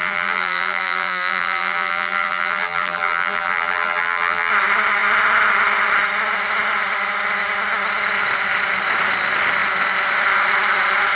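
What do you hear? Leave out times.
Small multirotor drone's electric motors and propellers whirring loudly and steadily, heard from the drone's own camera as it lifts off the paving and flies; several pitched tones that waver slightly with the throttle.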